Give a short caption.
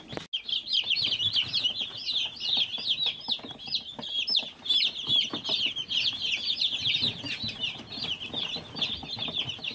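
A brood of broiler chicks peeping together.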